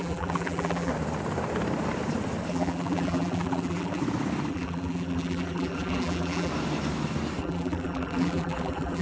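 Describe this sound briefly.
MH-60S Nighthawk helicopter's twin turboshaft engines and rotor running steadily as it hovers with a sling load.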